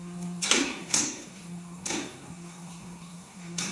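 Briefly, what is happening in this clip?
Several short sharp clicks from a bayan (chromatic button accordion) being handled while it is not played.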